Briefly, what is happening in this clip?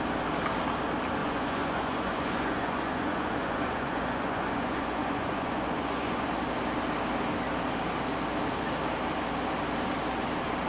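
Fire hose jetting a steady stream of water onto the pavement, with a vehicle engine running steadily underneath.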